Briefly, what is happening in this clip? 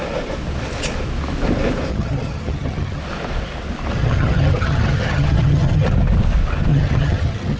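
Hardtail mountain bike on Maxxis tubeless tyres rolling along a dirt trail.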